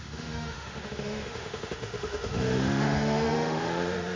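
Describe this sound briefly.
Dirt bike engine revving up and down as it is ridden over the track.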